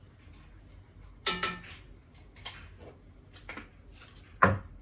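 Metal cookware clinking and knocking: a few separate strikes on a steel pot and pan. The first, about one and a half seconds in, rings briefly; a duller, equally loud knock comes near the end.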